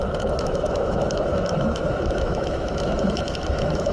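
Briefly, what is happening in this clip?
Muffled underwater sound heard through a submerged camera.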